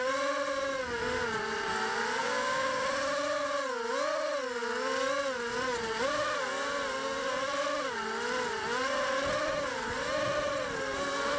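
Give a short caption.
The motors and propellers of an FPV drone whining continuously, the pitch rising and falling again and again as the throttle changes.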